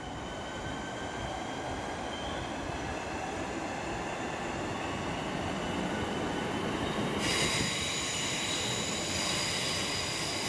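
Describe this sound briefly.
Electric multiple-unit passenger train pulling out of the platform and gathering speed.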